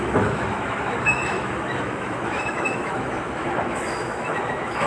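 Train passing: a steady rumble of wheels on rails, with a few faint high wheel squeals.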